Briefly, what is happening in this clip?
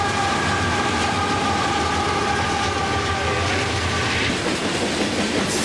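Loaded coal train passing at speed behind three GE AC4400CW diesel locomotives.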